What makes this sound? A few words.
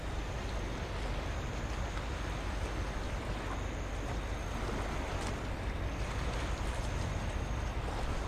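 wind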